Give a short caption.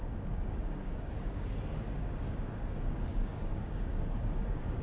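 Car driving steadily along an asphalt road, a low, even rumble of engine and road noise heard from inside the cabin.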